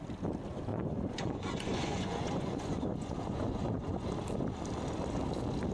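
Honda 200 hp four-stroke outboard running steadily at low rpm, about 1,000 on the tachometer, heard through heavy wind buffeting on the microphone.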